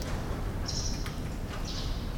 Buzludzha, Bulgaria, inside hall - Buzludzha, Bulgaria, large hall 1
Buzlduzha, "House of the Communist Party", is now a ruin with a lot of sounds. The roof is incomplete, water is dropping, but the acoustic of the hall is still audible by the distant echos